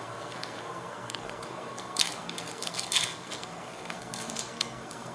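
Hobby knife cutting through a model plane's paper covering: a few short scratchy rasps, the loudest about two and three seconds in, over a steady low hum.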